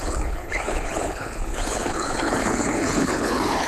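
Electric 1:10 mini RC monster truck driving on a dirt track: a steady rushing noise of its tyres on loose dirt and gravel, with a brief rising motor whine under a second in.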